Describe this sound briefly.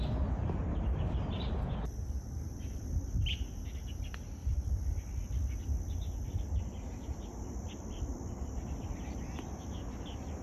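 Outdoor ambience: a steady high-pitched insect drone and scattered short bird chirps over a low rumble of wind on the microphone.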